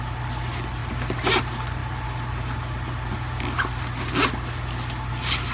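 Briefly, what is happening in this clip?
Zipper on a fabric pouch being worked in a few short, faint pulls, over a steady low hum.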